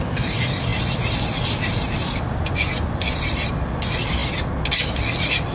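Fillet knife being sharpened on a hand-held sharpening rod: repeated rasping strokes of steel drawn along the rod, with short pauses between them and a few louder strokes near the end.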